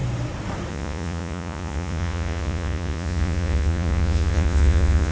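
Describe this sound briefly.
Street traffic.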